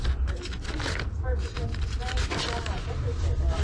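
Paper sleeves of 45 rpm records rustling and scraping as they are flipped through by hand, with faint talk in the background.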